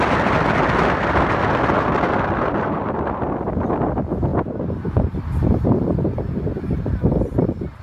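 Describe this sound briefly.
Road and wind noise of a car driving through a long covered bridge.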